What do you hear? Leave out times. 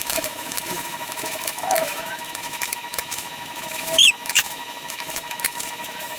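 Small clicks and taps of wooden rose petals and a hot glue gun being handled.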